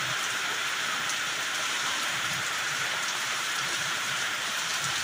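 Heavy rain falling steadily on a gravel road and trees, an even hiss that neither builds nor fades.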